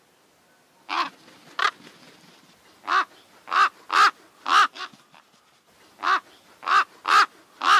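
A crow cawing about ten times in three groups, two caws, then four, then four, each caw short.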